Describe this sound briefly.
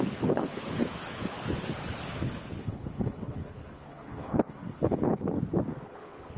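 Strong wind buffeting the camera microphone in irregular gusts.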